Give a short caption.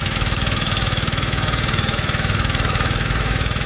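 Engine of the Mountaineer, a walk-behind machine fitted with a snow cannon, running steadily under load while it throws snow.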